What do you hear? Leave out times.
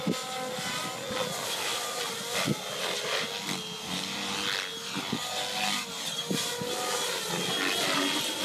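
Radio-controlled 3D aerobatic helicopter flying manoeuvres: a steady rotor and motor whine whose pitch wavers as the blades load and unload.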